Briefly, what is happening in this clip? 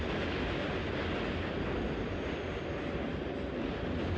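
R188 subway car running at speed through a tunnel, heard from inside the car: a steady rumble of wheels on rail.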